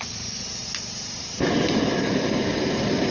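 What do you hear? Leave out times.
Small clicks, taps and rustles of camp cooking gear being handled: a Jetboil pot and lid, and a foil-sealed food tray whose foil lid crinkles as it is peeled back.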